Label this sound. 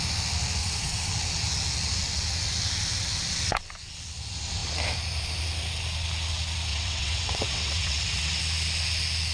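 rattlesnake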